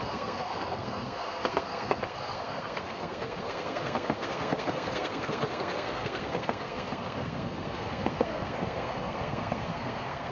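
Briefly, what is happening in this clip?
Steam-hauled narrow-gauge (1 ft 11¾ in) passenger train running, heard from a carriage: wheels clattering over the rail joints with a steady rumble.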